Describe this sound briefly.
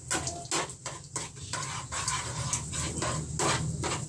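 Green garlic frying in oil and butter in a pan, with a steady sizzle throughout.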